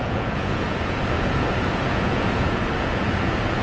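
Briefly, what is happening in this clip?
Cabin noise of a Chiyoda Line commuter electric train running between stations: a steady rumble of wheels on rail with a faint high tone and a few light clicks.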